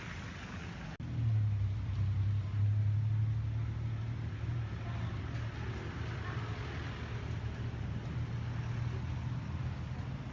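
Road traffic on a wet city street, with a motor vehicle's engine running close by as a steady low hum. The hum starts about a second in, after a brief dropout.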